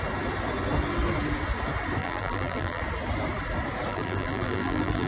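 Honda motorcycle riding at road speed: engine running under wind rushing over the microphone, steady throughout.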